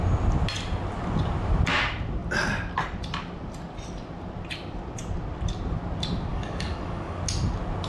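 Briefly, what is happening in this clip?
Spoons clinking and tapping against porcelain bowls and glass at a meal: scattered sharp clinks, some ringing briefly, over a steady low hum.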